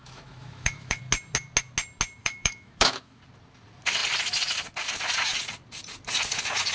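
About ten quick, ringing metal clinks as the motorcycle monoshock's shaft parts are handled. About three and a half seconds in, a compressed-air blow gun starts hissing in loud blasts, broken briefly twice, blowing the shock shaft and piston assembly clean.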